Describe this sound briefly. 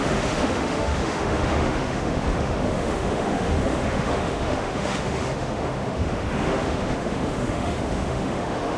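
Surf washing against jetty rocks and wind buffeting the microphone, a steady rush with a low rumble of boat engines underneath.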